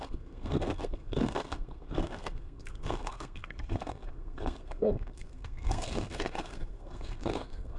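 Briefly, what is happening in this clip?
Close-miked eating of crystal candy (kohakutou).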